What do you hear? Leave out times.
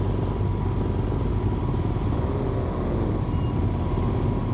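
Motorcycle engines in a slow-moving group ride, heard from one of the bikes in the column: a dense, steady low engine drone with gentle rises and falls in revs.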